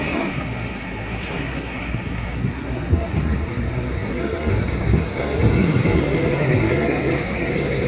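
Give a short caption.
Diesel engine of a Hino truck overloaded with marble boulders, working hard at low speed as it crawls over a rocky track, its pitch wavering up and down with the revs. The sound changes abruptly a few times where the shots are cut together.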